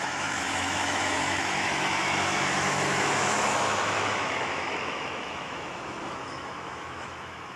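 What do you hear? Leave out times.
A diesel railcar running as it approaches on the track.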